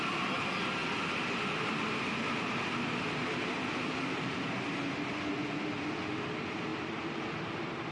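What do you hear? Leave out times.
Santiago Metro NS93 rubber-tyred train pulling out of the station.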